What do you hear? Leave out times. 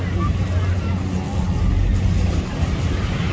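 Beach ambience.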